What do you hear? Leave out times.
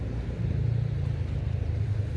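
Wind buffeting the microphone, giving a steady, unevenly swelling low rumble over the sound of the flowing river, with a few faint short high chirps.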